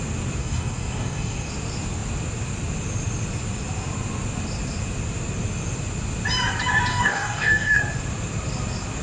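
A rooster crows once, about six and a half seconds in, over a steady low rumble and a continuous high-pitched whine.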